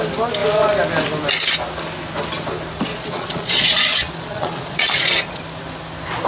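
Metal skimmer spoon stirring and scraping through a large pot of cooked Kabuli pulao rice: a few short rasping strokes, the longest and loudest about three and a half seconds in, lasting about half a second.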